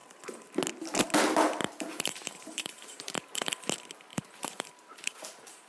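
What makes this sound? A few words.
cat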